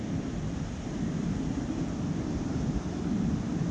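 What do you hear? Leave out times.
Surf breaking and washing over a rocky, sandy shore, with wind buffeting the microphone.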